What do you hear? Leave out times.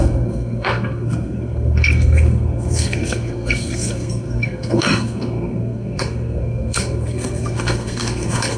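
Handling of a stainless-steel U-lock's small parts with a screwdriver: scattered light clicks, taps and scrapes of metal and plastic.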